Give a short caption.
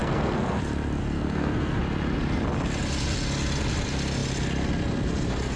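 Dirt bike engine running steadily while the bike is ridden along a street, its note rising and falling a little with the throttle.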